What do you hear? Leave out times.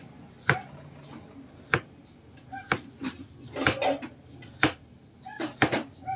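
Kitchen knife chopping vegetables on a plastic cutting board: irregular sharp knocks of the blade striking the board, coming closer together in places.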